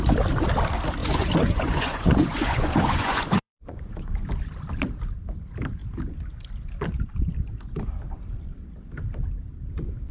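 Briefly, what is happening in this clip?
Kayak moving over a choppy lake: water splashing and sloshing against the hull and paddle, with wind buffeting the microphone.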